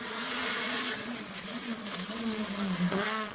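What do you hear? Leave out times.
Rally cars passing one after another through tarmac corners, engines revving hard and rising and falling in pitch through gear changes and throttle lifts. Among them are a Mitsubishi Lancer Evolution, an older Škoda saloon and a Škoda Felicia. The sound breaks off abruptly several times where the clips are joined.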